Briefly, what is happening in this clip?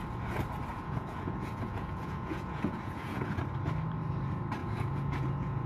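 Cardboard box flaps being opened and a new truck air filter element lifted out, with scattered light knocks and scrapes, over a steady background hum carrying a constant high-pitched tone.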